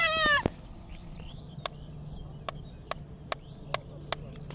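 A toddler's high-pitched squealing cry, falling in pitch, right at the start, then a series of sharp ticks, about two or three a second, over a low steady hum.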